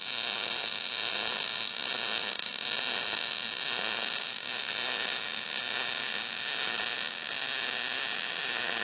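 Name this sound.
welding arc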